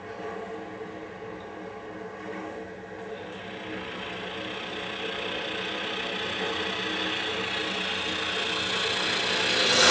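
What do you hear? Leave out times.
Cello bowed with heavy pressure.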